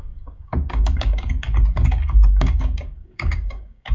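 Computer keyboard typing: a fast run of key clicks starting just under a second in, easing off near the end.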